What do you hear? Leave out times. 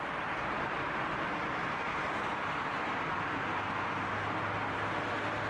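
Jet engines of an Airbus A380 at takeoff power.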